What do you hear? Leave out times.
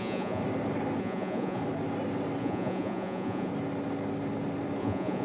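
Inside a 2012 Gillig BRT transit bus cruising on the highway: the Cummins ISL inline-six diesel and Allison B400R automatic transmission give a steady drone with a couple of steady tones in it, over road and tyre noise.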